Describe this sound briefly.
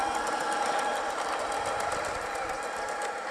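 Märklin gauge 1 model diesel locomotive running along the track: a steady electric-motor whine with a rapid patter of fine wheel clicks, slowly growing fainter.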